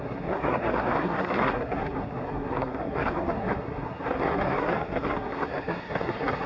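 Wind buffeting the microphone of a camera on a moving inline skater, over the noise of skate wheels rolling on asphalt, coming in uneven surges.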